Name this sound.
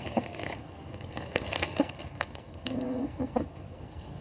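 chicken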